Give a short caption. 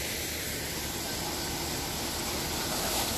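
Paddy thresher running steadily, driven by a John Deere 5055E diesel tractor, its drum threshing bundles of rice straw as they are fed in: a constant low mechanical hum with an even rushing noise over it.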